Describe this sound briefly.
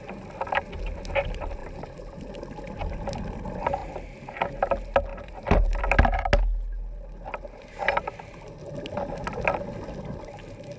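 Underwater sound through a dive camera's housing: a scuba diver's regulator breathing.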